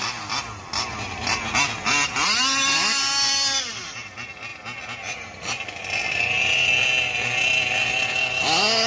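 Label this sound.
scooter engine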